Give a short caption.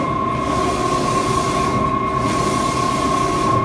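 Garros RT-1801 large-format printer running, its print-head carriage shuttling back and forth across the roll.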